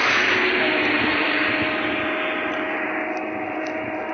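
A truck driving past on the road, loudest as it goes by at the start, then its engine and tyre noise fading steadily as it moves away.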